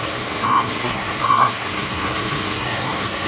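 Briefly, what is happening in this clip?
Steady outdoor background hiss.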